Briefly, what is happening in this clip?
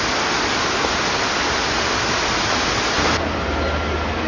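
Outdoor city ambience: a steady, even rushing hiss.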